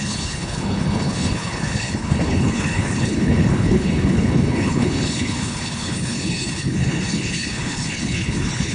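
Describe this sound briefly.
Freight train of gondolas and tank cars rolling past at close range: a steady rumble of wheels on rail, with high squealing tones from the wheels above it.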